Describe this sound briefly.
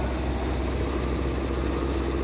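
A motor running steadily at idle, a low hum that stays even throughout.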